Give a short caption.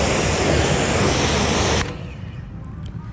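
Btali 2200HPW induction-motor pressure washer spraying a high-pressure water jet through a 25-degree nozzle onto a car: a loud, steady hiss of the jet and pump.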